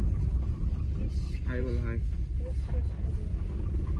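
Steady low road and engine rumble inside the cabin of a moving car, with a brief voice about halfway through.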